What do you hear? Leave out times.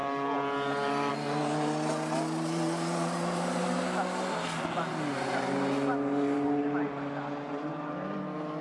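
Engine of a racing car on track, revving hard: its pitch climbs under acceleration and drops back at each gear change.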